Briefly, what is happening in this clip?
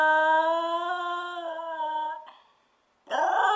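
Small white terrier howling: two long howls with a short pause between.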